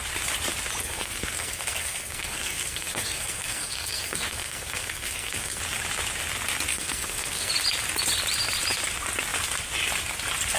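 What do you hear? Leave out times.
Scattered raindrops and drips pattering faintly on pond water and leaves, making many small ticks. Small birds chirp a few times.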